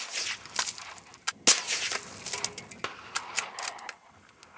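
Two rifle shots, sharp cracks about a second and a half apart, from a Ruger American rifle in .22 Long Rifle firing CCI Stinger rounds.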